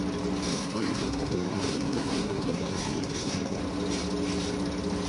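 The electric motor and screw extruder of a small plastic blow-moulding machine running, a steady hum with a faint swish repeating about twice a second.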